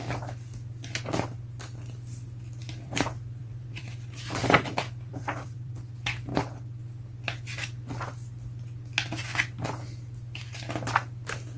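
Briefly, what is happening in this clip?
Pages of a huge book being turned by hand: irregular paper rustles and flicks, one after another, over a steady low hum.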